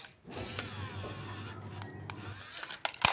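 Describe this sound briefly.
The toy RC transformer car's small electric motor and plastic gears whirring as the car transforms.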